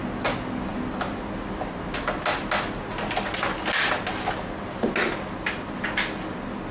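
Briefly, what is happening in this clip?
Scattered light clicks and knocks of hands and a small screwdriver working on a laser printer's plastic and metal parts.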